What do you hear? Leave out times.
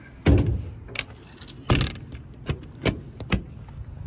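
Metal clunks and latch clicks from a service truck body's compartment doors.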